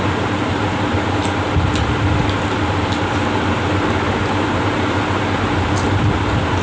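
Steady whir of an electric fan with a low hum, with a few faint clicks and smacks of eating by hand from a steel plate.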